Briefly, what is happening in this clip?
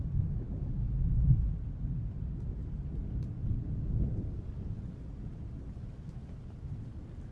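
Thunder rolling in heavy rain.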